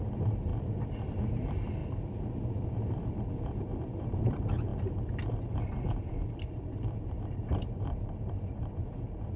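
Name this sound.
car interior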